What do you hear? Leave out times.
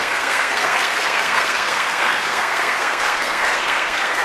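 Audience applauding steadily, a dense sustained clapping.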